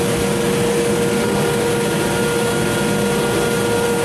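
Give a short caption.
Limtech Centaurus 510D CNC router at work routing ABS plastic sheet: the spindle gives a steady whine over the constant rush of the dust extraction.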